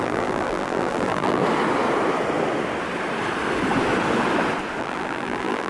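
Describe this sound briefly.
Small waves breaking and washing up onto a sandy beach.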